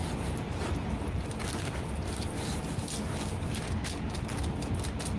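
Hands rubbing and smoothing over a sheet of wax paper laid on rolled-out air-dry clay: a steady rustle of paper with many small crinkles.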